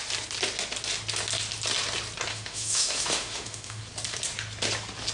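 Paper packing and tape-wrapped packaging rustling and crinkling as items are dug out of a box by hand, in irregular scrapes and crackles, over a faint steady low hum.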